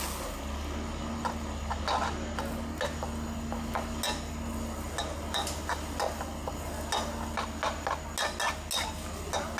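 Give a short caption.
Metal spatula repeatedly scraping and striking a wok as food is stir-fried, with sizzling underneath.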